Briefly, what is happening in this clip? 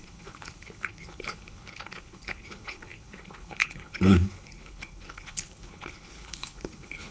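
Close-miked mouth-closed chewing of soft spicy rice, egg and melted smoked Gouda: many small wet mouth clicks and smacks.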